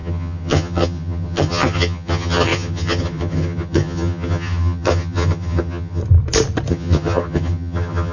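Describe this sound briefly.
Clear plastic packaging being crinkled and torn open by hand.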